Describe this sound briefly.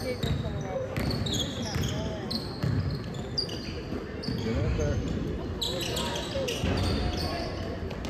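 Basketball game play on a hardwood gym floor: a ball being dribbled with repeated bounces, sneakers squeaking sharply, and players' and spectators' voices in the gym.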